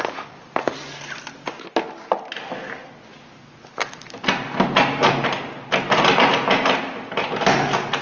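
Footsteps, then a doorknob turned and rattled again and again against a locked door, with clicks and knocks of the latch.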